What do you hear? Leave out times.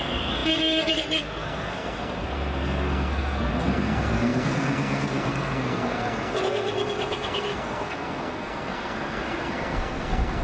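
A convoy of buses, minibuses and cars driving past, engines and tyres running steadily, with horns tooting several times along the line.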